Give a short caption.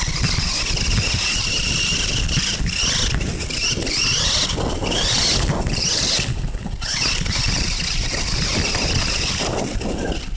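Traxxas Summit VXL RC truck driving over gravel and dry grass, heard from on board: the electric motor and gears whine, gliding up and down in pitch with the throttle, over a loud rough rumble of the tyres and chassis on the rough ground.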